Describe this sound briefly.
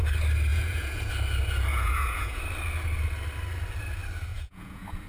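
Lie-down board rolling fast on asphalt, a steady low rumble of the wheels with wind rushing over the microphone.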